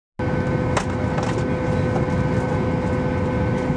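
Cabin ambience of a Boeing 737-800 parked at the gate: a steady low rumble from the aircraft's air system with a constant whine over it, starting about half a second in, with a couple of light clicks.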